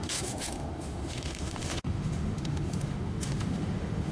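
Footsteps in sneakers crunching dry fallen leaves on a concrete sidewalk, with several loud crunches in the first two seconds. After a sudden break about halfway, fainter scuffs and clicks follow.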